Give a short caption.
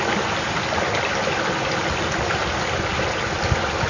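Shallow stream running steadily over rocks, with water trickling through small cascades.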